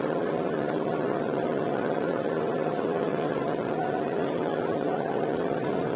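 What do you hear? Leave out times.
Engine running at a steady speed.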